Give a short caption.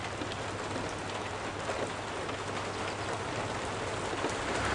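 Steady rain falling on a street, an even hiss with scattered drop ticks.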